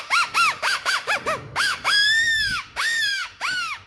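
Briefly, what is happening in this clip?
French bulldog puppy crying: loud, high-pitched yelps and whines, a long falling cry first.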